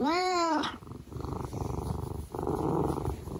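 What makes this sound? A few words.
cat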